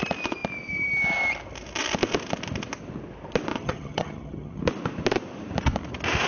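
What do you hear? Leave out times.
A 200-gram consumer firework cake firing its shots: a run of sharp launch thumps and bursts with crackling.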